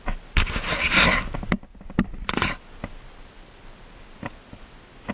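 Climbing rope and belay gear handled close to the microphone: about a second of rustling and scraping, then a few sharp metallic-sounding clicks, with fainter single clicks later.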